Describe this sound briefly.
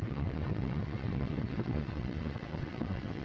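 Steady road and wind noise from a vehicle moving at highway speed, with wind rumbling on the microphone.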